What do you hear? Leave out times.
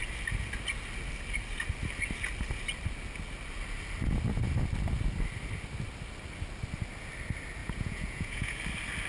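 Wind buffeting the microphone of a camera carried on a moving bicycle.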